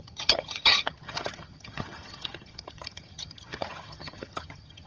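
Hands working a chopped marinade into fish in a plastic bowl: a loud clatter in the first second, then wet squelching and small clicks as the fish is rubbed and turned.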